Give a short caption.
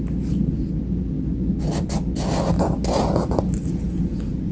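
Felt-tip marker drawing on paper: short scratchy strokes in bursts with pauses between, over a steady low hum.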